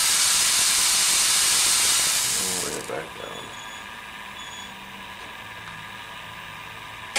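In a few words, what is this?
ion lifter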